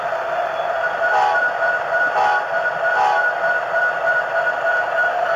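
Bachmann HO-scale SD70ACe Sound Value locomotive running slowly, its onboard sound decoder playing a steady diesel engine sound through its small speaker. A steady high whine comes in about half a second in, and three short blips sound about a second apart.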